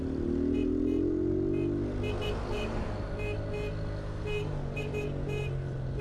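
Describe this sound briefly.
Single-cylinder Honda 160 motorcycle engine pulling under acceleration.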